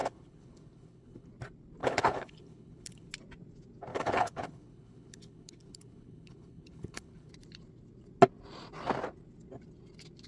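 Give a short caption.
Packaging and plastic parts of a model-kit figure being handled: irregular rustling and crinkling bursts with sharp plastic clicks, over a faint steady low hum.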